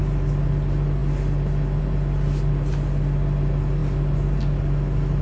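Steady low hum of a running electrical appliance, with a few faint light clicks.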